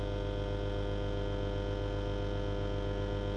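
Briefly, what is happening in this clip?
Alisport Silent-In motorglider's self-launch engine and propeller running steadily during the climb after take-off, heard from inside the cockpit as a loud, even drone that holds one pitch throughout.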